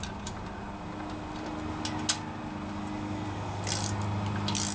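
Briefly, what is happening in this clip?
Socket wrench ratchet clicking in short runs while the engine's valve cover bolts are snugged down by hand.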